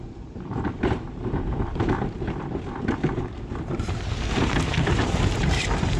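Permobil F3 power wheelchair driven at full speed over gravel: its solid rubber tyres crunch over the stones while the suspension knocks and rattles over the bumps, even though the chair is nearly new. The noise grows louder from about four seconds in.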